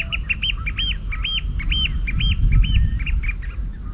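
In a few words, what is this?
bird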